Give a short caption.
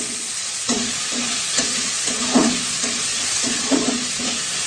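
Chopped onions sizzling in hot oil in a metal kadai, stirred with a metal spatula that scrapes against the pan in repeated strokes.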